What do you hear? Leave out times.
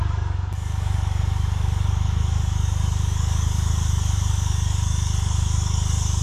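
Triumph Tiger 1200 motorcycle engine idling with a steady low rumble.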